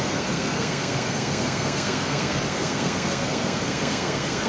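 Chevron belt conveyor stacker running, a steady even noise with no separate knocks.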